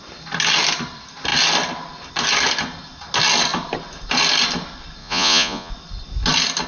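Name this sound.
hinge bolt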